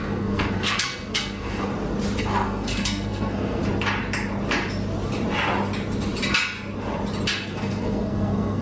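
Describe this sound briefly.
Blue-and-gold macaw's beak and claws clicking and knocking on a metal kitchen trolley as it climbs, irregular sharp taps throughout, over a steady low hum.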